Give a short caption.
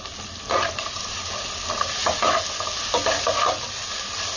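Sizzling of onion, garlic and ginger sautéing in oil in a metal pot, with a metal ladle scraping and clicking against the pot.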